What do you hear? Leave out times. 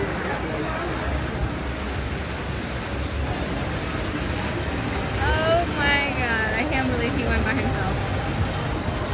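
Wooden roller coaster train rolling out of the station and up the lift hill.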